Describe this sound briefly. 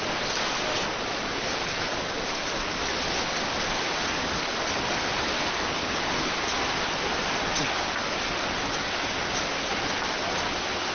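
The Mandakini River rushing: a loud, steady wash of fast-flowing water, with a few faint clicks on top.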